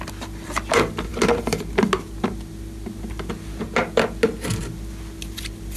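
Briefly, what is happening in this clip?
Hands handling hard plastic.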